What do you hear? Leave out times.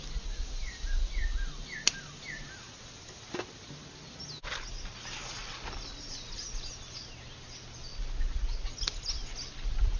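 Cucumber vines rustling as they are pushed aside, with a few sharp snaps as the cucumber is cut free.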